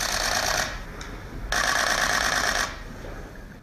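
Press cameras' shutters firing in two rapid bursts of clicking, a short one at the start and a longer one in the middle, over a faint low room rumble.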